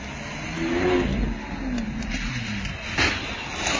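Supercar engine revving as the car accelerates along the street, its note rising and then falling away, with one sharp crack about three seconds in.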